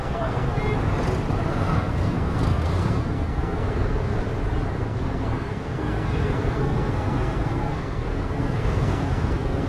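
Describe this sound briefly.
Slow-moving traffic in a narrow street: a steady low engine rumble from vehicles crawling along, with indistinct voices in the background.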